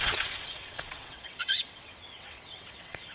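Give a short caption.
Scratching and rustling as a Ural owl chick clambers over bark and undergrowth.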